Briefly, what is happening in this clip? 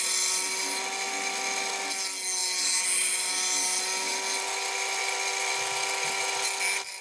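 Einhell bench grinder running with a steel cleaver blade pressed against its abrasive wheel, grinding the blade's profile with a loud, steady hiss over the motor's hum.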